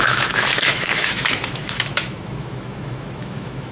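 Paper receipt being unfolded and handled, crinkling and crackling for about two seconds, then quieter with a few more crackles near the end.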